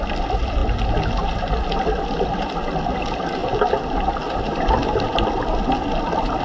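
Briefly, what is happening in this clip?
Underwater ambience heard through a camera's waterproof housing: a steady low rush of water noise with faint crackling.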